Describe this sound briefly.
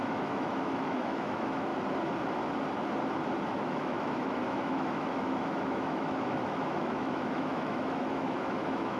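Industrial rack-conveyor dishwasher running steadily: a constant loud rushing noise with a low hum underneath.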